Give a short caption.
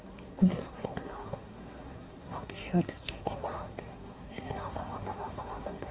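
A woman whispering softly throughout, with a few short, sharp clicks scattered through it.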